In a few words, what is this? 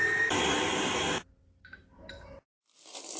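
stand mixer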